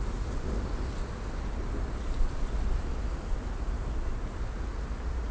Berlin, Friedhof Baumschulenweg, cemetery, ambience on an Winter Sunday early afternoon
(Sony PCM D50, DPA4060)